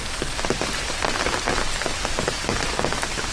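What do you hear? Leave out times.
Steady rain with many large, irregular drops striking a surface close by, a dense patter of sharp ticks over a constant hiss.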